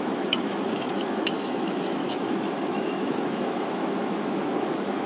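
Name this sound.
spoon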